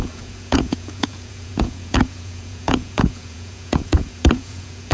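Typing a password on an iPad's on-screen keyboard: about fifteen sharp, irregularly spaced taps or key clicks over a steady low hum.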